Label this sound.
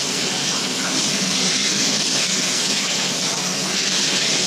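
water tap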